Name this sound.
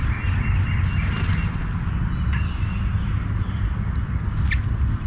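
bird bathing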